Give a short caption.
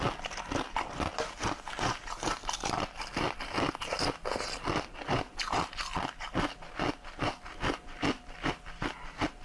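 Biting and chewing a firm pink jelly candy.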